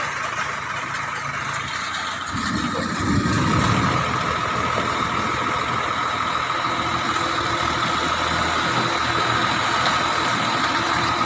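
Diesel engine of a backhoe loader running steadily as it carries and raises a loaded bucket, with a louder low rumble about three seconds in.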